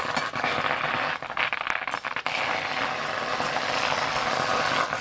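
Chopped kharkol and giant taro leaves sizzling as they dry-fry in an aluminium pan, the water they release cooking off. A flat spatula scrapes and knocks against the pan several times about one and a half to two and a half seconds in.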